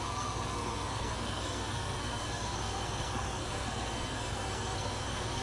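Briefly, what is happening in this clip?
Handheld heat gun blowing steadily, its fan and hot-air hiss shrinking heat-shrink tubing over a wire splice.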